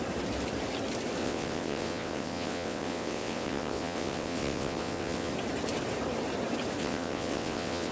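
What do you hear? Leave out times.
Heavy rain falling steadily on leaves and foliage, a dense even hiss.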